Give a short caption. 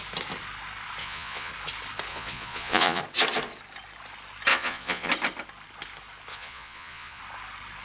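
Steady hiss of rain from a thunderstorm, with scattered clinks and knocks of crockery and glass.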